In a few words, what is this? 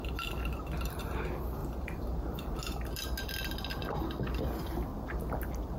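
tabletop handling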